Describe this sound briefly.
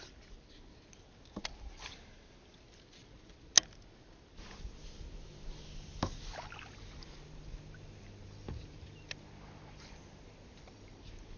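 Sharp knocks and clacks of a paddle and fishing rod being handled against a plastic kayak, about six separate hits spread over the stretch, with gentle kayak and water movement between them.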